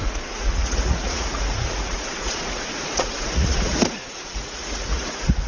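Rushing whitewater of a river rapid, a steady roar of water with wind buffeting the microphone and a few sharp splashes about three and four seconds in.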